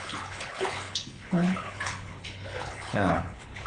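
Floodwater splashing inside a house, with a brief voice about three seconds in.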